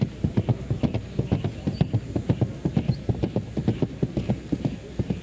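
Hoofbeats of Colombian trote mares being ridden at the trot, landing in a fast, even rhythm of several beats a second.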